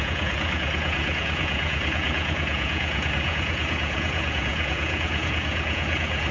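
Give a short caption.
Massey Ferguson 245 tractor's three-cylinder diesel engine running steadily at close range, an even low drone with a rough mechanical clatter over it.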